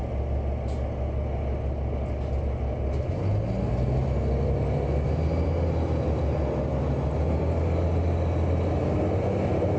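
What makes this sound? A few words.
bus engine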